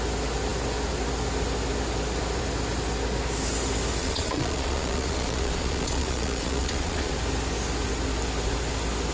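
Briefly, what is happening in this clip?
Steady hum and hiss of workshop room noise, with a few small clicks and taps from handling wire and tools on a workbench during soldering.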